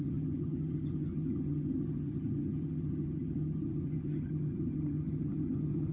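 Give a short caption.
Steady cabin noise inside a Boeing 777-300 in flight: a dense low rumble of airflow and engines, with faint steady whining tones above it.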